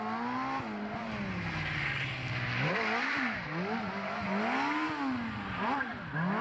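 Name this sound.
motorcycle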